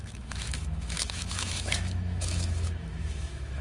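A knife cutting down into soil at the base of an udo (땅두릅) shoot and the shoot being pulled free, dry leaves and soil crackling and crunching in a string of short sounds through the first two and a half seconds or so.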